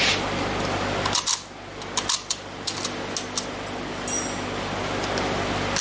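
Metallic clicks and rattles of 7.62x39 rounds being thumbed from a stripper clip into the fixed magazine of a Yugoslavian M59/66 SKS rifle, a quick string of clicks in the middle, then two sharper clicks near the end.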